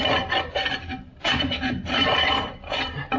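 Hand tool scraping caked rust and old brake debris off the steel drum-brake backing plate of a Toyota FJ40 Land Cruiser, in short repeated strokes about two a second, each with a thin metallic ring.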